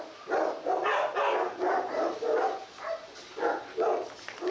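Rottweilers barking loudly in a rapid series of about eight barks, some short and some drawn out, as a male and a female scuffle.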